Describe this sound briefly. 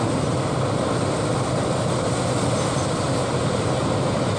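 Steady roar of surf and wind noise at the shoreline.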